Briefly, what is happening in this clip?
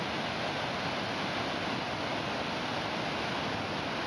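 Water rushing steadily over a waterfall and the rocky cascades of the stream below it, an even unbroken rush.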